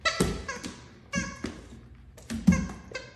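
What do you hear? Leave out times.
Squeakers inside a stuffing-free snake dog toy squeaking over and over in quick runs as the dogs bite and tug it.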